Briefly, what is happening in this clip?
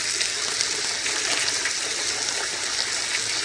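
Food frying in a hot pan.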